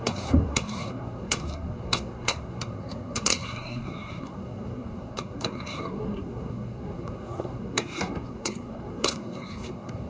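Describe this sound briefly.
Metal chopsticks clicking and scraping against a ceramic plate while picking up noodles.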